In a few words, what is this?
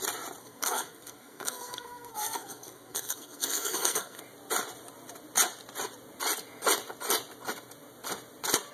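paper cutting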